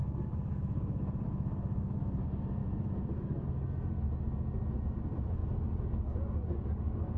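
SKR310-class diesel railcar SKR311 running along the line, heard from the driver's cab: a steady diesel engine drone over the rumble of the wheels on the rails, the engine note shifting slightly about three and a half seconds in.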